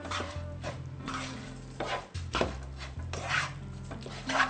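Wooden spoon stirring and tossing spaghetti in a nonstick frying pan: repeated scraping strokes against the pan, irregular, a couple a second.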